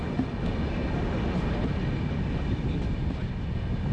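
Steady running rumble of the Duronto Express passenger train, heard from inside a coach.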